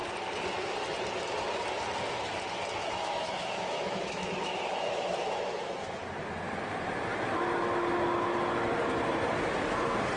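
O-gauge three-rail model trains running on the layout's track: a steady rolling rumble of metal wheels with fast clicking over the rail joints. About seven and a half seconds in, a steady pitched tone sounds for a couple of seconds over the running noise.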